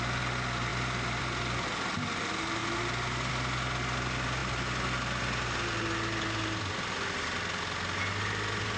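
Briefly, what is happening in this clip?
Small wheel loader's diesel engine running.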